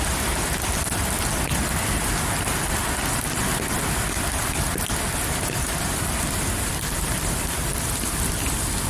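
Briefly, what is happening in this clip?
Steady rain falling, with scattered individual drops hitting close by as sharp taps.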